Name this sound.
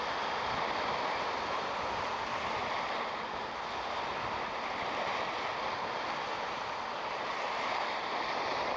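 sea waves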